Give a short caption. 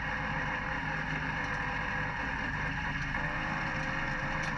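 Dirt-track race car engine running hard at racing speed, heard from inside the open cockpit, with wind and road noise mixed in. The engine pitch rises and falls slowly as the throttle changes.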